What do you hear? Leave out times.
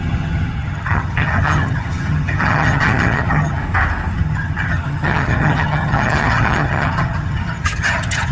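Crawler crane's engine running steadily under load as it hoists a mechanical rock grapple, with a faint shifting whine and metallic clanks.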